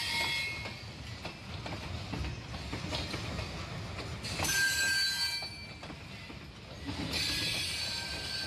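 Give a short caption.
Freight train of covered hopper cars rolling past: a steady rumble and clatter of steel wheels on rail.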